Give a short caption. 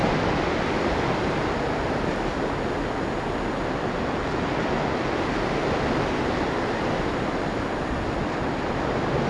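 Steady wind rush over an RC plane's onboard camera microphone in flight.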